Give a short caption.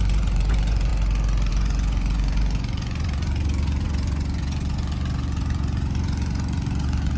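Diesel engine of a Sumitomo hydraulic excavator idling steadily.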